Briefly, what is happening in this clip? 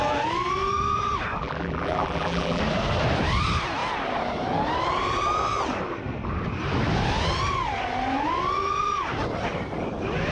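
FPV freestyle quadcopter's brushless motors and propellers whining, the pitch swooping up and down over and over as the throttle is worked, with a low rumble of wind underneath.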